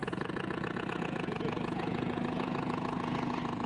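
Small model engine running with a rapid, even beat, likely an RC model boat's motor; a steady hum joins in about two seconds in.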